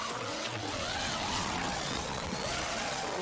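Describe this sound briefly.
Turbocharged BMW E36 328i straight-six revving up and down over and over as the throttle is worked through a drift, with the rear tyres squealing and scrubbing.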